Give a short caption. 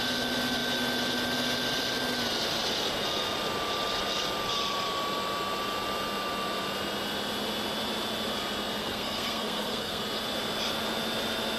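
Electric motors and propellers of an FPV aircraft whining steadily, picked up by its onboard camera.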